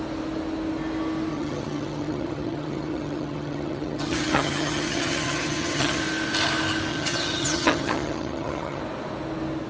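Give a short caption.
A woodworking multi-head boring machine running with a steady hum and a couple of sharp clicks.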